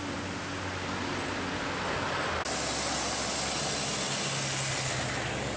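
Road traffic passing close by: engines and tyre noise of a bus, cars and motorcycles. About three seconds in the sound cuts to another road, where an approaching bus engine drones at a steady pitch along with passing motorcycles.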